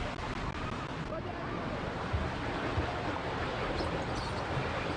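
Steady rush of water running down a tube water slide and splashing out into the pool, with faint children's voices behind it.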